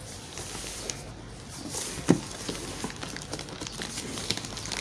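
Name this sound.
plastic bag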